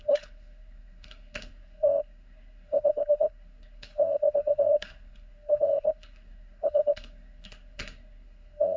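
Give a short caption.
Morse code practice audio: a single steady beep keyed into dots and dashes at 20 words per minute character speed, one character at a time with long pauses between characters (Farnsworth spacing). Computer keyboard keystrokes click in the gaps as each character is copied.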